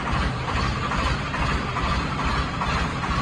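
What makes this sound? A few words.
tractor engine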